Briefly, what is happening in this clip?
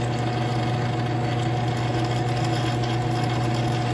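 Drill press motor running steadily while its twist bit bores slowly down through the length of a steel bolt: an even hum with a fixed thin whine above it.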